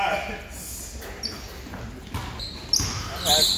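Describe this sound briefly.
Basketball bouncing on a hardwood gym floor with repeated impacts, echoing in a large hall.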